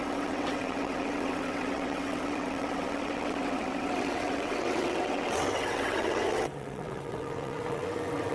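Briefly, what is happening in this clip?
John Deere sub-compact tractor's three-cylinder diesel starting right away and settling into a steady idle.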